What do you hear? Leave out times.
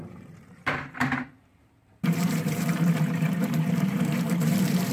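Dirty wash water from a wet vacuum's tank being poured out into a basin: a long splashing pour, a couple of knocks.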